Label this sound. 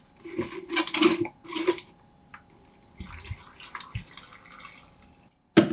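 blender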